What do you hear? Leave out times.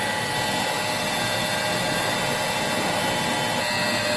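Epilog Fusion M2 laser cutter running as it cuts a face-shield headband from Forex PVC foam sheet: a steady whirring rush from the machine and its fume-extraction blower, with several steady whining tones.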